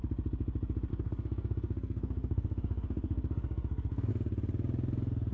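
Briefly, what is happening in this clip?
Yamaha Raptor 700 sport ATV's single-cylinder four-stroke engine running at low revs with a fast, even pulsing beat as it is ridden slowly.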